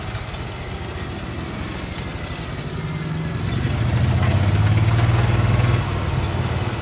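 Small engine of a golf cart running as the cart drives along, a steady low hum that grows louder for a couple of seconds about three and a half seconds in.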